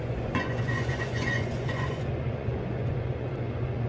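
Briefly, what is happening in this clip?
Pineapple rings sizzling in oil in a cast-iron pan.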